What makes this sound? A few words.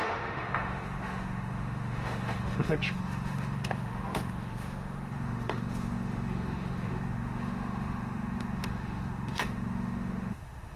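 shotgun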